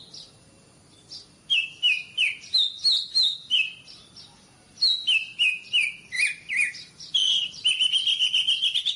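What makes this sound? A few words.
bird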